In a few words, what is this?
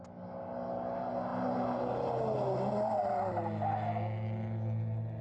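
car engine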